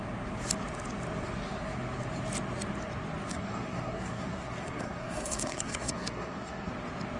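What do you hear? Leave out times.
Plastic LEGO Technic parts clicking and snapping as a LEGO butterfly knife is put together and handled. The clicks are scattered.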